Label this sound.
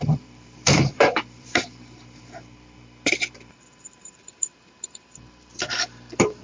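soldering work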